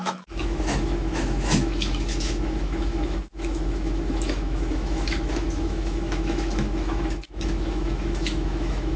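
Close-mic eating sounds of someone eating roast chicken and rice by hand: chewing, small wet clicks and smacks, and fingers handling the food, over a steady low hum. The sound cuts out briefly three times.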